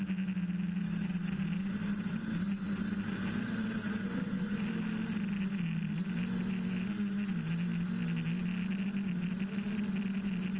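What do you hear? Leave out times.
Quadcopter's electric motors and propellers heard from its onboard camera: a steady, loud buzz whose pitch repeatedly dips and rises as the throttle is worked.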